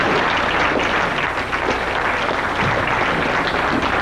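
Audience applauding with steady clapping that begins to die down near the end.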